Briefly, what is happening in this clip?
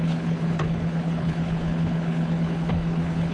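A steady low hum, with a few light clicks and knocks as an aluminium radiator is shifted and eased into place in a car's engine bay.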